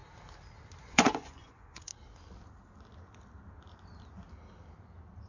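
One sharp, loud knock about a second in, after a short scuffing rustle near the start, with a faint click just after the knock.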